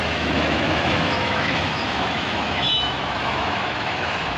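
Tata Signa multi-axle tipper truck's diesel engine running as the truck moves slowly over dirt, with a short high beep about three seconds in.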